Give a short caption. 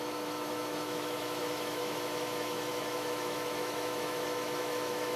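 Metal lathe running with its chuck spinning.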